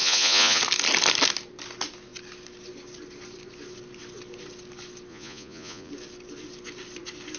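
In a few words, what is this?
card pack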